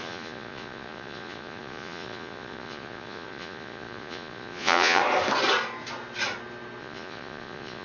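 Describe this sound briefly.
Plates and dishes clinking and clattering as they are handled on a table, a string of separate knocks.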